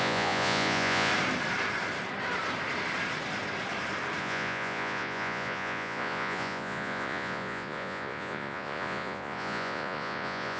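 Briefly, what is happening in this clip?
Nitro roller coaster's chain lift running as a train climbs the lift hill.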